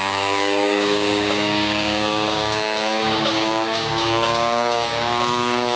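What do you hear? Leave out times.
Radio-control aerobatic model airplane's engine and propeller throttling up from idle for takeoff.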